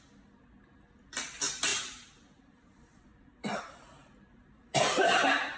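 A man coughing and gagging in disgust after biting into a vinegar-soaked, cooked egg. There are three quick coughs about one and a half seconds in, another about three and a half seconds in, and a longer, louder one near the end.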